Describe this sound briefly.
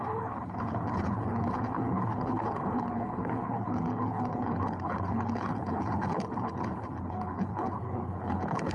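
ATV engine running low and quiet.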